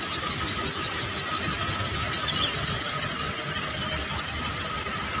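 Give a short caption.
Sprinklers watering a grass football pitch: a faint hiss of spray with rapid, uneven ticking, over a low rumble.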